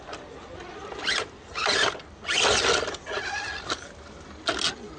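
RC rock crawler driven in short bursts over rough ground: its motor and gears rasp four times, the longest burst near the middle lasting about half a second.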